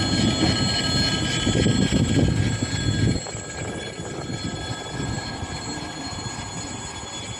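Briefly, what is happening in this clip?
ED4M electric multiple unit departing a platform: its carriages roll past with a steady rumble and a few sharp clicks.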